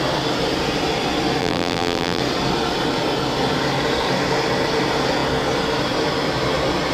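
Handheld gas torch burning with a steady hiss, its flame playing on a small steel slag hammer to heat it.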